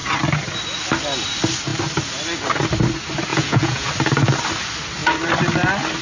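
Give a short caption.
Long-handled metal scoop stirring a huge aluminium pot of boiling palav: scraping and sloshing through the rice and liquid, with sharp clinks of the scoop against the pot several times, over an irregular low rumbling.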